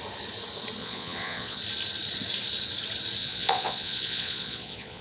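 Water being poured into a hot wok of fish and cauliflower curry, a steady hissing pour that grows louder about two seconds in. There is a single light knock a little past halfway.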